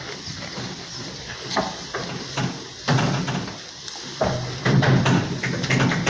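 Irregular knocks and clatter that grow denser and louder about halfway through, with a low rumble mixed in and the loudest stretch about four and a half seconds in.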